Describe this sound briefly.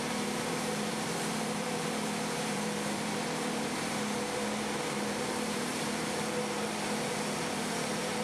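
Engine of tree-service equipment running steadily at constant speed, a continuous drone with a steady hum.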